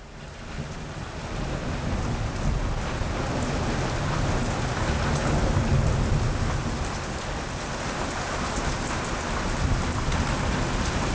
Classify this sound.
Soundscapes > Nature